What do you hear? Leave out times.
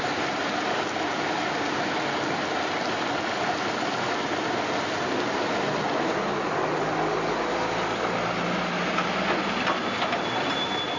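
Steady rain falling on a city street and pavement, an even hiss throughout.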